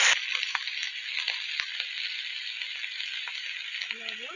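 Onion-flower stalks (peyajkoli) sizzling in hot oil in a wok, a steady hiss with scattered crackles. A louder rush of hiss cuts off abruptly at the very start, and a short rising voice-like call sounds near the end.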